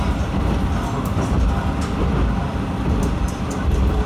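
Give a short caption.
Matsuura Railway MR-600 diesel railcar running along the line, heard inside the cabin: a steady engine and running rumble, with the wheels clicking over rail joints.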